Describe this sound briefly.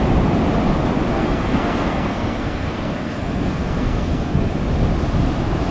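Sea surf washing on the shore, with wind buffeting the microphone as a steady low rumble.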